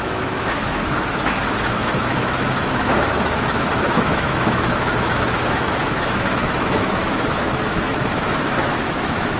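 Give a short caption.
City street traffic: steady vehicle noise with the low hum of a large vehicle running or passing.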